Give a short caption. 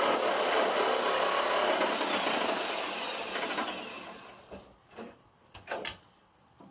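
Electric power tool working wood, running steadily.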